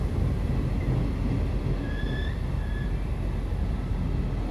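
Regional train coaches rolling along the platform: a steady low rumble of wheels on rail, with two short, faint high squeals about two and three seconds in.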